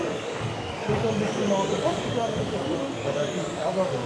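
The electric motors of 2WD RC race cars whine as they run, the high pitch rising and falling as they accelerate and slow. Hall chatter sits underneath.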